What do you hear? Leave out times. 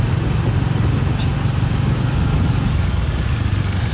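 Riding noise from a motorbike in traffic: a steady low rumble of engine, tyres and wind on the microphone.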